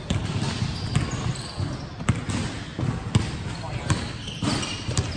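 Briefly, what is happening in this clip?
Basketball bouncing on a hardwood gym floor during play: irregular knocks from dribbling, heard over players' voices.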